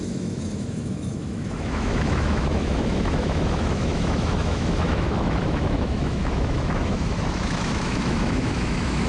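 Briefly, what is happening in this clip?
Briggs & Stratton LO206 single-cylinder four-stroke kart engine running at racing speed, heard from the onboard camera with wind rushing over the microphone.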